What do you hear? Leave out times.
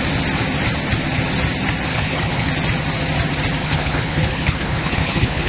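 Band sawmill machinery running steadily.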